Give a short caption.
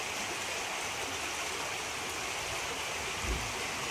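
Creek water flowing steadily over a riffle, an even rushing hiss.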